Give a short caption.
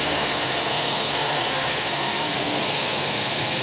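Steady, even hiss of rushing air that does not change over the whole stretch.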